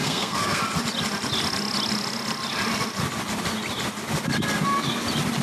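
Honey bees buzzing around an opened hive, with many small birds chirping and one thump just under four and a half seconds in.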